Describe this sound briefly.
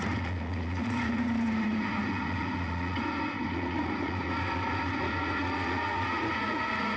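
BMW E30 M3 Group A race car's four-cylinder engine at racing speed, heard from inside the cabin. Its pitch climbs and drops repeatedly with gear changes and lifts for corners.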